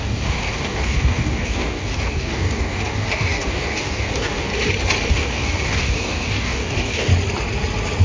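Steady wash of splashing water from a small pond fountain, over a low, uneven rumble of wind on the microphone.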